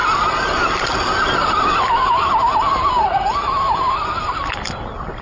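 Electric motor and gear whine of an Axial SCX10 RC scale crawler, wavering up and down in pitch with the throttle as it climbs, with a few sharp clicks. The whine stops about four and a half seconds in.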